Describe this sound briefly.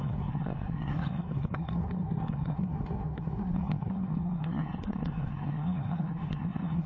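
Steady low rumble of wind and road noise on a bike-mounted action camera's microphone while cycling along a paved street.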